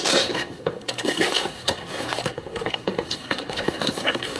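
Paper and cardboard being handled, rustling and crinkling with many small taps and clicks, loudest just after the start.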